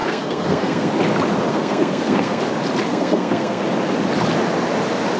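Steady wash of ocean surf and waves, with wind buffeting the microphone.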